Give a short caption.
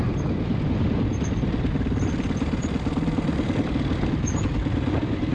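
Honda CRF450X dirt bike's single-cylinder four-stroke engine running at a steady throttle while the bike is ridden along a rocky dirt track.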